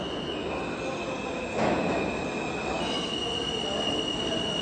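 R160 subway train pulling into the station, its wheels squealing in a high steady note that steps in pitch a couple of times over a rising rumble and rattle. A loud clunk comes about two seconds in.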